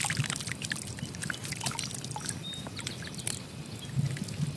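Muddy water pouring and dripping off an AR-15 rifle as it is lifted out of a tub of mud and water, with many small splashes and drips back into the tub, thickest in the first second.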